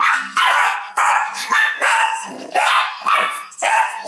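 Shih Tzu barking over and over, about two barks a second.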